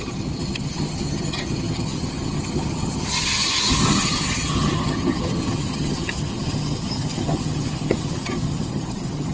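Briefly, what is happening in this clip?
Meat sizzling on the grate of a portable charcoal grill, with frequent short crackles.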